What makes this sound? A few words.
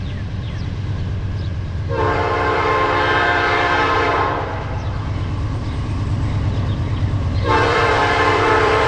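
train horn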